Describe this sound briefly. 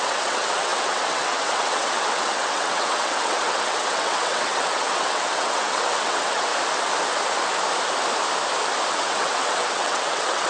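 Shallow mountain stream running over stones and pebbles: a steady, even rush of flowing water.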